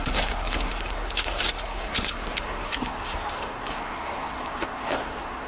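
Scattered light knocks and scrapes of a sawn wooden log being shifted and set in place on a stump.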